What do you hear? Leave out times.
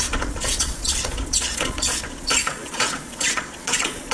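Ratchet wrench clicking as it backs out a loosened rear brake caliper bracket bolt.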